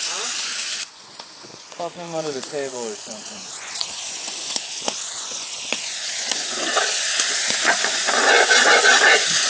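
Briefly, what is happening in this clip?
Bacon sizzling and popping in a cast iron skillet over a campfire, a steady frying hiss dotted with small grease pops.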